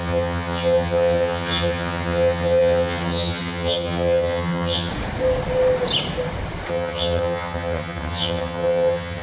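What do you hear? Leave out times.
Small birds chirping and singing in short high calls and trills, over a steady outdoor background noise.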